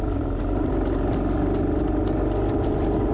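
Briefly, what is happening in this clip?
Royal Enfield motorcycle engine running steadily at cruising speed on a winding road, heard from a camera on the bike itself, with a steady rush of road and wind noise; the engine note shifts slightly a couple of times along the way.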